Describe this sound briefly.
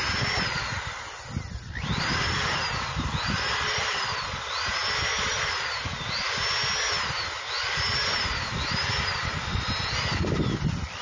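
Corded electric drill boring holes through a thin plastic bottle for a crawfish trap.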